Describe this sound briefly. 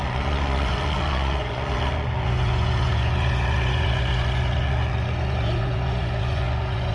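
Farm tractor's diesel engine running steadily under load, pulling a cultivator through a flooded, muddy field. Its pitch shifts a little now and then.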